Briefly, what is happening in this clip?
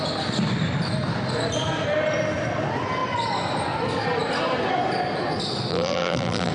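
A basketball dribbling and bouncing on a hardwood gym floor during play, under a steady babble of players and spectators talking and calling out, echoing in a large gym.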